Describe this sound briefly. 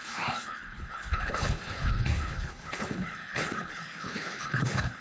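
Crows cawing repeatedly throughout, fairly quiet, with scattered sharp knocks.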